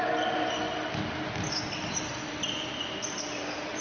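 Basketball game on a wooden gym floor: sneakers squeaking in short high chirps and the ball thudding on the floor a few times about a second in, over the steady hum of the hall.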